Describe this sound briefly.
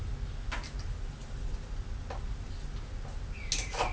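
Hands wrapping thread seal tape onto a tankless water heater's threaded pipe fittings.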